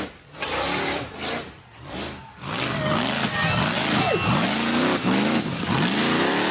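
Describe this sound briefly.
Rock bouncer buggy's engine revved hard in repeated bursts as it climbs a rocky hill, its pitch rising and falling over and over.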